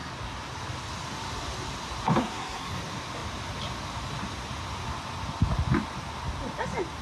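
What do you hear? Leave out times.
Cardboard cereal boxes being handled and stood on end on a wooden bench.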